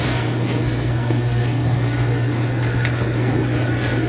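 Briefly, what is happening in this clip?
Supermarket background: a steady low machine hum under faint store noise, with a few light ticks.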